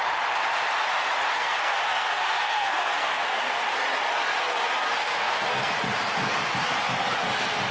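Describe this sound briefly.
Large stadium crowd cheering steadily, a reaction to a long completed pass and run that ends in a tackle.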